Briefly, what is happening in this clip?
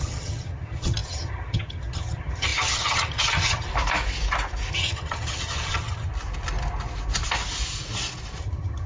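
A sheet of paper being folded by hand into a paper airplane: rustling and rubbing as fingers smooth the paper and press the creases flat. It comes as several separate swishes, with a few soft taps.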